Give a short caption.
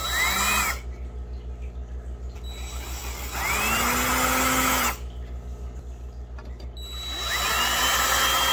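Cordless drill boring shallow pilot holes into the edge of a wooden triangle, in several separate runs.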